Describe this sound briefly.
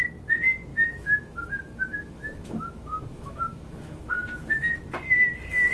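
A person whistling a short, quick tune: a string of brief clear notes, many starting with a quick upward slide, with a few knocks and rustles of someone moving about and sitting down.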